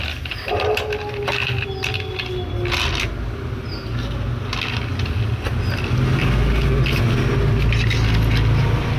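Plastic toy vehicles handled and set down on a concrete floor: scattered sharp plastic clicks and knocks, with a low rumble over the last few seconds.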